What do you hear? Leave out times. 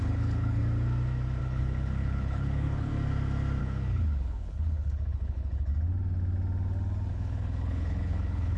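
ODES 650 ATV engine running at low speed under load.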